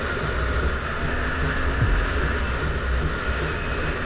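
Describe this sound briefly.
Quad bike (ATV) engine running steadily under way, heard from the rider's helmet camera, with three short drops in pitch.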